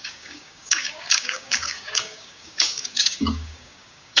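Salt-grilled king prawn shells crackling and crunching as they are peeled by hand and eaten: a string of short, sharp clicks about every half second, with one dull thump about three and a half seconds in.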